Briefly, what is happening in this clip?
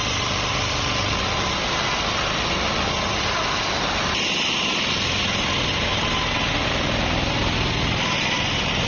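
Sawmill band saw machinery running, a loud steady mechanical drone with a higher whine, changing abruptly in tone a few times.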